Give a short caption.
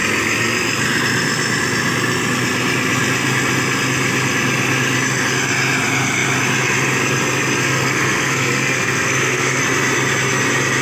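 Motor grader's diesel engine running under way, with a high turbo whistle above the engine note.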